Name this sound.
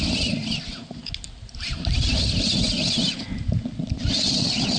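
fishing reel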